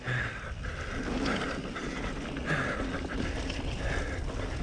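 Mountain bike rolling fast down a dirt trail: steady tyre rumble over packed earth and leaves with wind buffeting the action-camera microphone, and the rear freehub buzzing in short spells while coasting.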